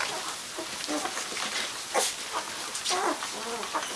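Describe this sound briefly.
Newborn Gordon setter puppies squeaking and whimpering in short high cries.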